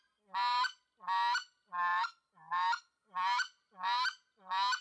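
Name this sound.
goose call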